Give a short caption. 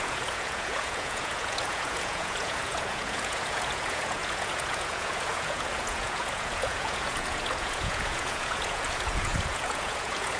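Shallow creek water rushing and babbling steadily over rocks in a riffle.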